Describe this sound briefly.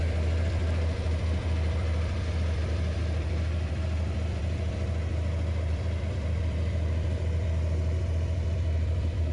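Komatsu bulldozer's diesel engine running with a steady low drone.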